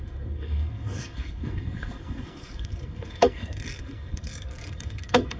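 Steady low rumble of an offshore fishing boat idling on the water, with wind on the microphone. Two sharp knocks stand out, about three and five seconds in.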